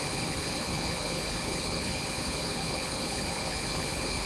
Brewery Moucha, sounds of brewing craft beer, Údolní, Praha-Praha, Czechia - Brewery atmosphere
The general brewery atmosphere when the processes are on-going and it's a question of waiting the appropriate amount of time.
Praha, Česko, 7 April 2022